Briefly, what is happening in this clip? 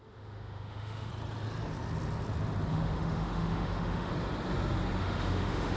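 Road traffic at a railway level crossing.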